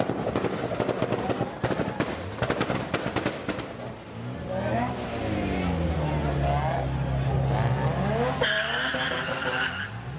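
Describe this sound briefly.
Modified Japanese sports car engines pulling away at low speed, one after another: a steady exhaust note held at low revs for most of the time.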